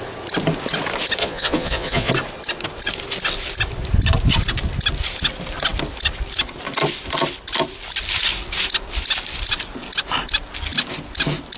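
Small terrier sniffing and gnawing at a gap between wooden boardwalk planks. Sharp, irregular clicks of teeth and claws on wood come several times a second, with a few heavier snuffling breaths in the middle.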